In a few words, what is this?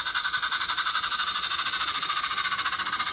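model steam locomotive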